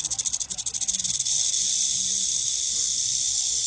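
Rattlesnake rattle: a continuous high, dry buzzing hiss. It flutters rapidly for about the first second and a half, then holds steady.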